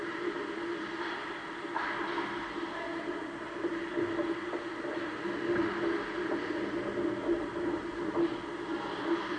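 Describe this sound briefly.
Ice hockey game ambience in an arena: a steady low hum under scattered scrapes and clacks of skates and sticks on the ice, with players' voices calling out now and then.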